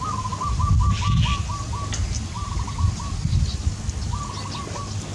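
A bird's fast trill of short repeated notes, given three times: a longer run and then two short ones. Faint low bumps and rustling lie underneath.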